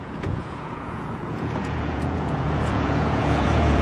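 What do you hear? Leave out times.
Road traffic noise.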